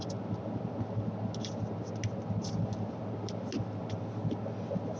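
Origami paper being folded and creased by hand: scattered soft crinkles and clicks, with one sharp tap about three and a half seconds in, over a low steady hum.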